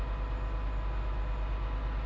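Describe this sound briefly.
Heavy diesel truck engine running steadily.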